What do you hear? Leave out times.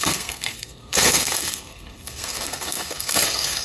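Machete chopping and slashing through brush: irregular sharp hacks into branches with swishing and rustling of ferns and leaves.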